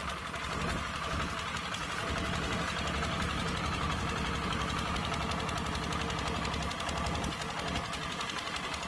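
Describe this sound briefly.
Kubota tractor's diesel engine running steadily while pulling a plow, with small swells in loudness.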